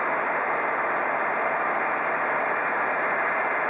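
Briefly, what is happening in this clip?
Steady, even engine noise of idling vehicles such as the parked fire engines, with no separate knocks, horns or voices standing out.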